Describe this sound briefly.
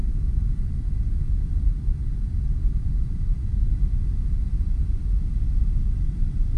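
Steady low rumbling noise with no speech.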